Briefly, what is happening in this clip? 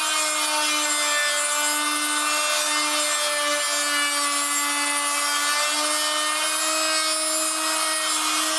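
Hand-held rotary tool running at high speed in a homemade copy milling machine, its bit cutting a wooden lure blank. A steady whine sits over a rasping cutting hiss.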